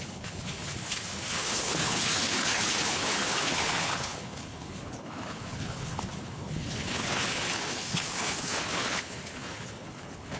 several people passed by me on skis and snowboards 14 march 2023